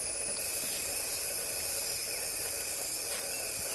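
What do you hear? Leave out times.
Steady chorus of insects trilling at several high pitches.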